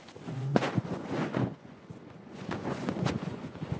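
Scattered rustles and clicks of people moving about on upholstered couches, with a short low hum about half a second in.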